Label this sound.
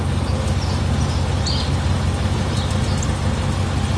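bird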